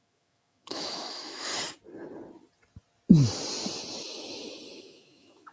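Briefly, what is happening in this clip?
A person draws a deep, audible breath.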